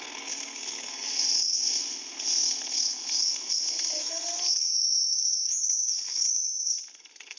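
Steam whistle on a late-1970s Wilesco toy stationary steam engine, blown in a few short high toots and then one long steady toot that cuts off about seven seconds in. The engine runs underneath for the first half.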